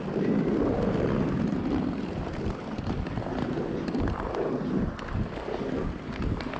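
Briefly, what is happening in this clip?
Quad roller skate wheels rolling on a hardwood rink floor.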